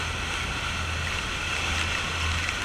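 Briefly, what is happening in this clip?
Steady rushing of wind, spray and churning water aboard a tour boat close to a large waterfall, with wind buffeting the microphone and a low steady hum underneath.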